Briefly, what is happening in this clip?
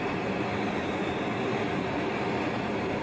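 Steady noise of a fighter jet's engine and rushing air, heard inside the cockpit in flight.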